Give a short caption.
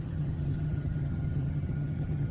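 Steady low rumble of a vehicle driving at speed, its engine and tyre noise running without change, with a faint steady high whine held throughout.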